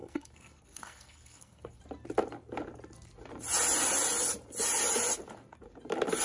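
Garden hose spray nozzle blasting water into a plastic pond filter box in three loud hissing bursts, the last about two seconds long and cut off sharply. Before the spraying, light knocks from handling the box, with one sharp knock about two seconds in.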